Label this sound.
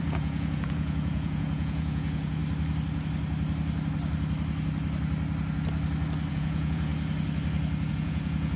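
motor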